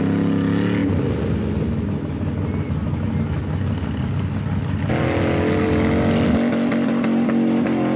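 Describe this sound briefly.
Chevy Blazer mega truck's engine revving hard as the truck churns through deep mud and water.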